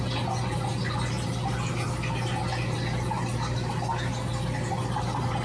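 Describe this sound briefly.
Aquarium water trickling and bubbling over a steady low hum from a running filter pump.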